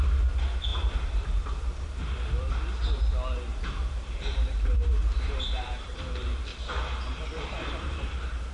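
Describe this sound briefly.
Squash play on a wooden court: scattered sharp knocks of the ball off rackets and walls, with footsteps, over a steady low rumble.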